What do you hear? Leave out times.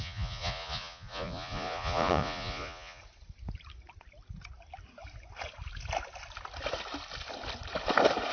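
A hooked fish thrashing and splashing at the water's surface as it is played on a fishing rod, with irregular bursts of splashing and sloshing water that swell and fade.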